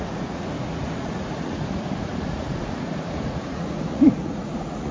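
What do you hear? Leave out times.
Mountain creek rushing steadily over rocks in small cascades.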